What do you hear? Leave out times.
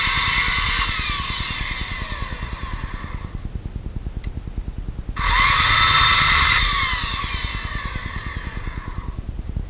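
Handheld electric saw cutting dry apricot root wood into firewood. The high motor whine runs in three bursts.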